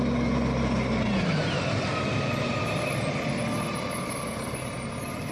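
Rear-loading garbage truck's diesel engine running as it drives past. The engine note drops about one and a half seconds in, then settles into a steady hum with a faint whine.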